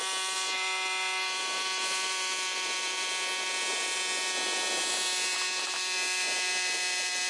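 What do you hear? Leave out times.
Electric air pump inflating an inflatable boat's high-pressure air floor, which it is filling to 0.7 bar.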